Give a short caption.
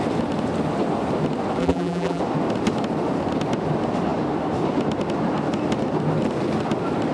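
Toyama Chiho Railway 17480 series electric train (ex-Tokyu 8590 series) running between stations, heard from on board: a steady rumble of wheels on the track.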